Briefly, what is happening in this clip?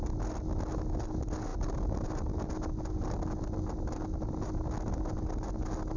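Motorcycle riding at steady highway speed: wind buffeting the microphone over a constant engine note. The wind hiss swells briefly a couple of times.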